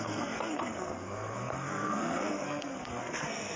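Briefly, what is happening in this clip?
Two-stroke Arctic Cat snowmobile engine revving hard as the sled climbs a snow drift.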